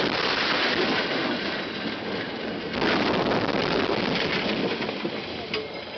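Car crash recorded from inside the car: a sudden loud impact, then a continuous crashing and clattering of breaking glass and flying debris as the car tumbles. A second surge comes about three seconds in.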